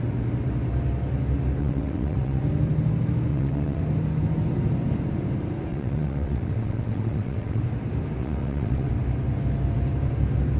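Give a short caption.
Scania K400IB coach's 13-litre six-cylinder diesel engine heard from inside the passenger cabin while driving. Its steady drone rises and falls in pitch several times as the revs change.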